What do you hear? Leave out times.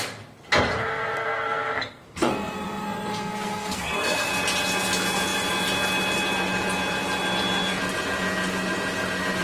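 Tormach CNC lathe running a cut.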